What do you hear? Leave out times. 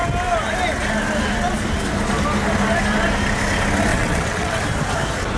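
Busy city street heard from inside a moving vehicle.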